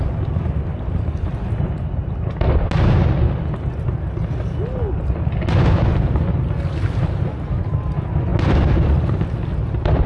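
Aerial fireworks shells bursting overhead: about five booms a few seconds apart, two of them in quick succession, each one trailing off slowly.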